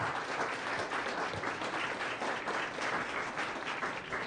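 Audience applauding: many people clapping.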